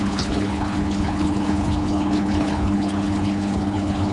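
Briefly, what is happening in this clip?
Whirlpool bath running: the jet pump's steady hum under churning water.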